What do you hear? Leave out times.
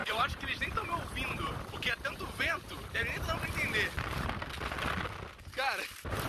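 Strong wind buffeting the phone's microphone, a heavy rumbling noise that all but drowns out a man talking.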